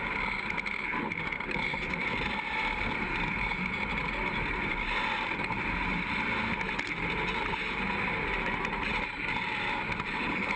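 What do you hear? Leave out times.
Engine of a tube-frame 4x4 off-road buggy running under load through an onboard camera mounted on the roll cage. Its pitch rises and falls as the throttle changes.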